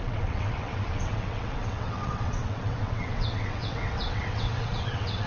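Birds chirping: a few scattered high chirps and thin whistled notes, then a quick run of about eight chirps in the second half, over a steady low hum.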